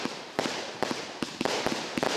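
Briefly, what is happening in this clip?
A 288-shot consumer firework cake (a "show in a box") going off.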